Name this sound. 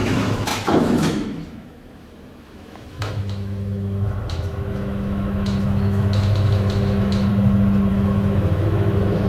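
elevator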